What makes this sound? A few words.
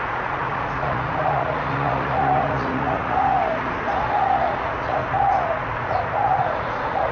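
dove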